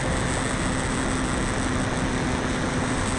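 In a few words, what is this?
model aircraft engine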